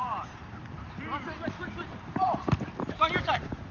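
Flag football players shouting and calling out to one another across the field. Several sharp thumps come between about two and a half and three and a half seconds in.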